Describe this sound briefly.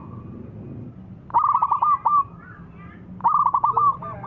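Zebra dove (perkutut) cooing.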